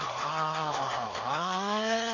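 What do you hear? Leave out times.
A homemade chainsaw cutting through a wooden beam. Its motor pitch sags each time the chain bites under load and recovers between strokes.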